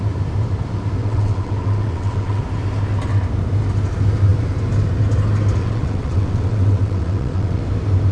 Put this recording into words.
In the hills of rock tunnel inside, sound of the waves, Zoom H6 +Rode NT4